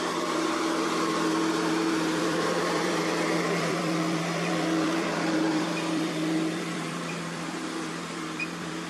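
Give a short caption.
A Volvo FM 420 truck's diesel engine runs steadily, with tyre and road noise, as the truck hauls a heavy articulated-dump-truck load past at close range.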